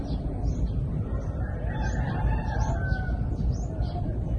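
Small birds chirping faintly outdoors, a run of quick, high, falling chirps starting about two seconds in, over a low steady rumble.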